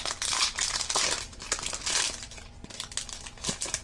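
Foil wrapper of a Yu-Gi-Oh booster pack crinkling as it is torn open by hand: an irregular crackle, dense at first and thinning out in the second half.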